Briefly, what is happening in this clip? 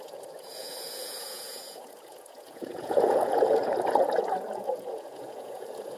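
Scuba diver breathing through a regulator underwater.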